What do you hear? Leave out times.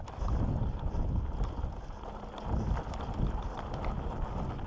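Mountain bike rolling over a loose, rocky dirt trail: knobby tyres crunching over stones and the bike rattling with a steady run of small clatters, while wind rumbles on the microphone.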